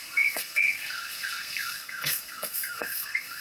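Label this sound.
birds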